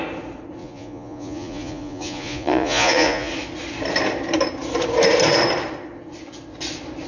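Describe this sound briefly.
Metal hand tools and engine parts clinking and clunking as a mechanic works on the engine of a JCB machine during a top overhaul. The work is scattered sharp clinks with a few louder clunks and scrapes, over a steady low hum.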